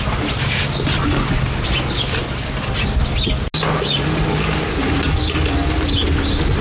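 Rural outdoor ambience: small birds chirping intermittently over a steady low hum, with a brief break about three and a half seconds in.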